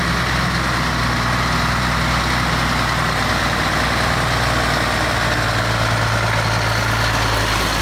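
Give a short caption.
Scania R420's straight-six diesel idling.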